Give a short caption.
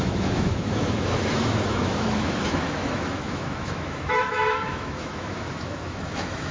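Steady street and traffic noise.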